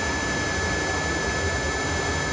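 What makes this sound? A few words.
hydraulic pump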